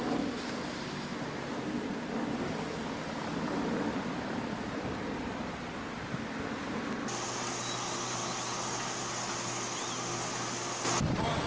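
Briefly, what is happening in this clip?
Steady engine and road noise heard inside a moving car's cabin.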